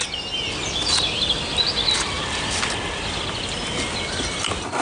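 Birds chirping and singing over a steady outdoor hiss, with a few sharp clicks, the loudest one near the end.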